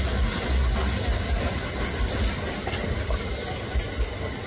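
Flames flaring up around a wok on an open fire stove, with a low rumble that is strongest in the first second, over a steady sizzling hiss from steak frying in the pan.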